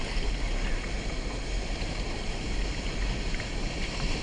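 Whitewater churning and pouring over a concrete drop on an artificial whitewater course: a steady rush of water with a deep low rumble.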